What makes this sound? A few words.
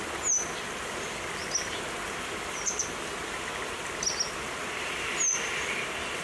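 grey wagtail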